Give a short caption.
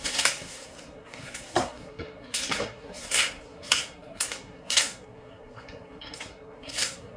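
A dog chewing a dried meat jerky treat.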